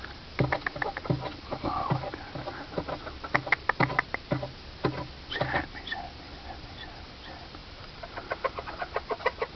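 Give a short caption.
Domestic hens clucking, with runs of quick short clucks several times and softer murmuring calls in between.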